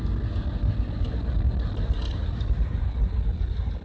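Low, uneven rumble of a van on the move, heard from inside the cab: engine, tyre and wind noise.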